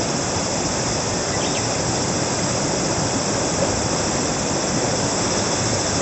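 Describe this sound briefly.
A steady, high-pitched chorus of summer insects over the rushing of a flowing river.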